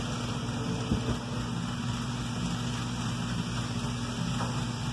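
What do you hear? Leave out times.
Model Amtrak passenger train running along the layout track: a steady whirring hiss with a low hum, and a few faint clicks from the wheels on the rails.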